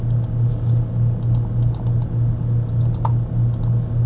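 Light, scattered clicks of a computer mouse and keyboard keys over a steady low hum.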